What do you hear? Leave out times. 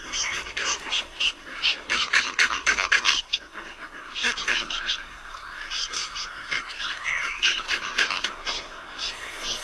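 Many animals, mostly birds, giving overlapping alarm calls: a dense run of short squawks and chatter.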